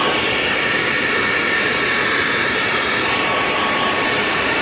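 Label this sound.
hair dryer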